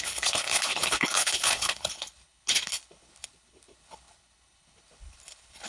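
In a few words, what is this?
paper wrapper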